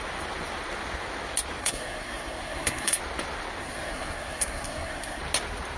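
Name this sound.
rain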